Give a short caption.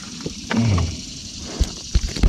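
A few sharp knocks and thumps in a small metal boat as a hooked bluegill is swung aboard and handled.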